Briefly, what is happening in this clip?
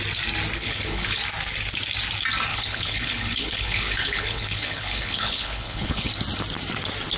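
Long beans sizzling in a hot wok with a little water just added: a steady hiss with crackles.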